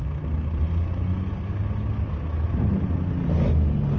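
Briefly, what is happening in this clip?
Truck engines running steadily.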